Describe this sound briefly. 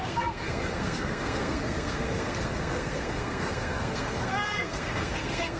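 Steady roadside traffic noise, with faint scattered voices of people nearby.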